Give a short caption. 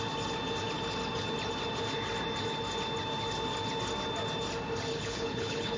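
WRD 180 H horizontal boring and milling machine's milling cutter cutting steel.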